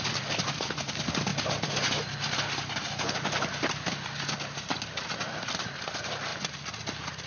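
Hoofbeats of horses cantering and trotting on soft dirt: a run of irregular thuds, with one sharper knock about four and a half seconds in.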